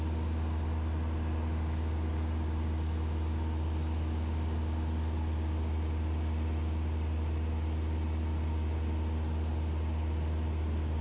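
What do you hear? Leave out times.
Single-engine Cessna light aircraft's engine and propeller heard from inside the cabin in flight: a loud, steady drone with a deep hum and a few steady tones above it, holding an even power setting.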